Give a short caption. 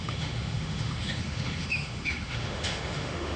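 Green parakeet calling.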